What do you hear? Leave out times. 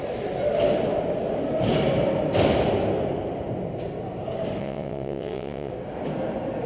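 Indistinct distant voices and general hockey-rink noise echoing in a large ice arena.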